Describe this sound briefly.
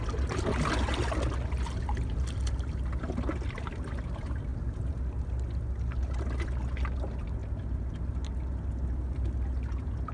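Water lapping and trickling at the shoreline rocks over a steady low rumble, with scattered small clicks and taps from handling the fishing rod, reel and a small fish.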